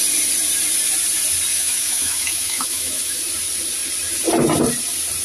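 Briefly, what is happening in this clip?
Steady hiss of spiced lamb pieces searing in a hot pot without oil.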